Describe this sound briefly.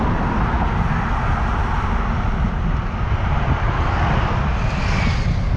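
Steady wind rumble on the microphone of a moving bicycle.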